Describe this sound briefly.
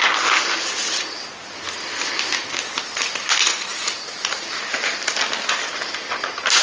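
Newspaper pages rustling and crinkling close to the microphone as a page is turned and the paper handled, with a few sharp crackles.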